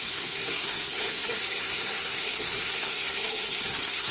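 Hot oil sizzling steadily around a whole chicken deep-frying in a pot.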